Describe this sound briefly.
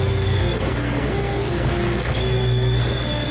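A 50-watt CO2 laser cutter at work cutting 1/8-inch plywood. A steady low hum runs under a stepper-motor whine that jumps between short tones as the head traces the cut pattern.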